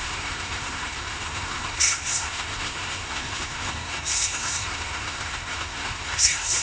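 HSP Brontosaurus electric RC monster truck running on a stand with its wheels spinning in the air: a steady motor and drivetrain whir, with a short higher burst about every two seconds.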